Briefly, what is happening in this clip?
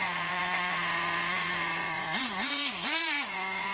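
Traxxas Jato nitro RC truck's small two-stroke glow engine running at high revs.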